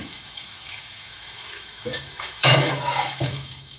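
Dosa frying quietly in butter in a nonstick pan. About two and a half seconds in, a slotted spatula scrapes under it, and near the end there is a slap as the dosa is flipped over onto the pan.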